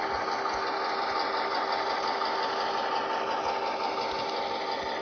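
Diesel locomotive engine sound from a SoundTraxx ECO-PNP 882004 decoder, played through the small speaker of an HO scale Athearn Blue Box model, running steadily as the model rolls along the track, with a few faint clicks.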